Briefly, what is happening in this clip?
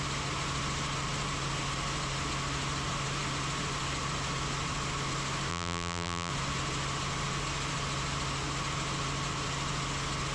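Helicopter running in flight: a loud, steady drone of engine and rotors, with a constant low hum and a fainter higher whine.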